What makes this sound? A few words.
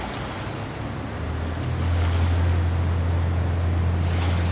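ferry engine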